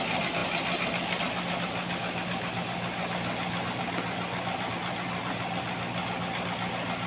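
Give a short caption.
Sawmill engine running steadily, a constant low hum over a dense hiss.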